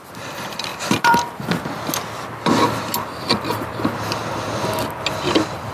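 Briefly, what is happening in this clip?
Metal clamp and wooden guide board being fitted to a cedar log.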